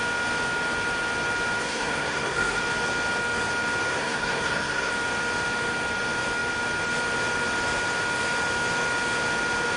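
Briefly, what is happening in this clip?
Ritewing Drak flying wing's electric pusher motor and propeller in flight, heard from the onboard camera. A steady droning whine runs at constant pitch over a loud, even rush of air, with a thin, very high whine above it.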